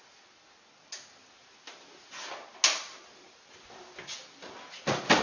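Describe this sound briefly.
Kitchen handling sounds.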